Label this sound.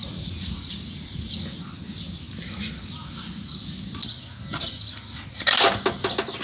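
metal tray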